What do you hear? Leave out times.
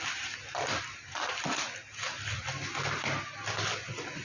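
Cardboard box flaps and bubble-wrapped packaging being handled and pulled open by hand: irregular rustling, scraping and crinkling with many sharp crackles.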